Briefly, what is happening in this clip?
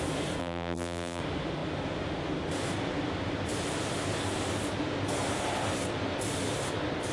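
Air spray gun hissing in repeated bursts as the trigger is pulled and released, spraying KBS RustSeal chassis coating. It runs over a steady drone of the spray booth's ventilation.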